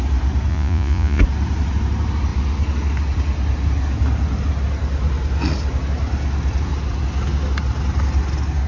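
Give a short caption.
Steady low rumble of an idling diesel truck engine. Two sharp clicks cut through it.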